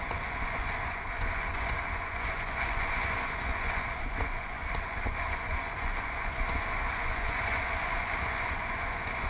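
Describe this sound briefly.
Wind rushing over the microphone of a handlebar-mounted action camera on a road bike while riding, a steady noise with low, uneven buffeting underneath.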